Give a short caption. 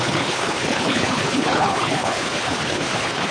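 River water rushing over rocks and pouring onto people sitting in a small cascade: a steady, loud rush.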